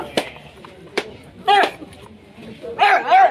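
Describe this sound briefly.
A dog barking.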